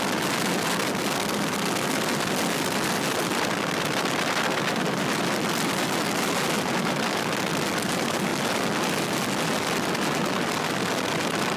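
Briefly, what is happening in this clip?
Drifter open-cockpit ultralight in flight: a steady, loud engine drone mixed with wind rushing over the microphone.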